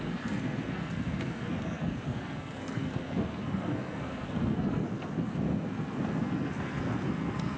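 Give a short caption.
City street traffic noise: a steady low rumble of passing vehicles, with indistinct voices.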